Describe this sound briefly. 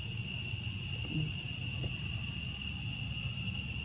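Steady, unbroken chorus of forest insects, a shrill drone held at several high pitches, with a low rumble underneath.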